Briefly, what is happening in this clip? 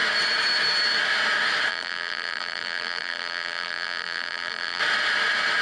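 Model-railway sound decoder in a Hornby OO Class 71, playing the electric locomotive's standing sounds through the model's small speaker: a steady whirring hiss.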